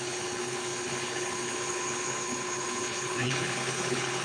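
Stand mixer running steadily and faintly as it whips egg-and-sugar cake batter, its tone shifting slightly about three and a half seconds in.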